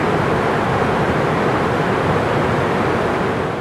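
Steady rush of falling water from a waterfall, fading out in the last half second.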